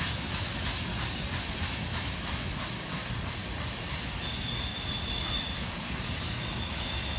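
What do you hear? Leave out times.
Freight train of flatcars and tank cars rolling past: a steady low rumble of wheels on rail.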